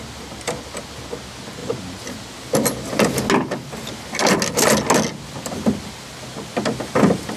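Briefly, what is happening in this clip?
Steel body-grip beaver trap and its setting tongs clinking and clanking against each other and a pickup's metal tailgate as the trap is worked off a caught beaver.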